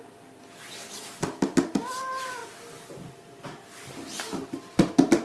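A 17-year-old cat meowing twice, with short calls about two seconds apart, the second arching up and down in pitch. Quick runs of sharp clicking knocks come around one and a half seconds in and near the end.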